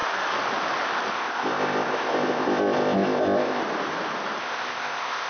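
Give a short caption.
Thunderstorm.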